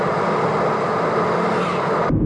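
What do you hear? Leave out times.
Steady in-car engine and road rumble.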